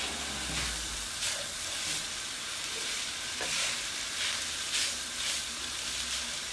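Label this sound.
frying food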